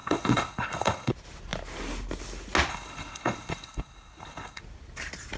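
Plastic Blu-ray and DVD cases and their packaging being moved by hand: a few sharp clacks as cases knock together and are set down, the loudest about two and a half seconds in, with light rustling between them.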